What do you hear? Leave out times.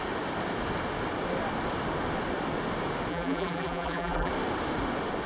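Steady rushing noise of river water, with wind buffeting the microphone.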